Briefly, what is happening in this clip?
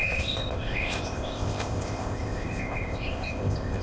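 Woodland ambience.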